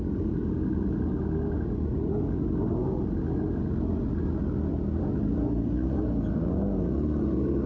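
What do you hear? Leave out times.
Sport motorcycle engine heard from the rider's seat while riding slowly, its pitch rising and falling with the throttle.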